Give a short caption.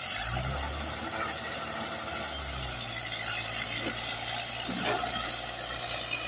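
Caterpillar D6D bulldozer's diesel engine running steadily as the dozer pushes wet clay.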